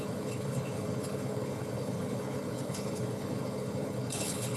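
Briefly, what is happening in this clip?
A metal spoon clinks against a glass jar a few times while sugar is scooped out.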